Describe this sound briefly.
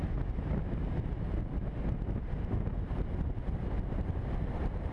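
Steady wind rush buffeting the microphone of a camera on a moving cruiser motorcycle, with the engine and road noise running underneath at cruising speed.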